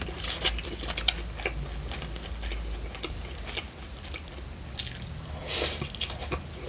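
Close-up chewing of a mouthful of lotus root tempura and rice, with faint crisp crunching clicks of the fried batter and lotus root. One short louder hiss about five and a half seconds in.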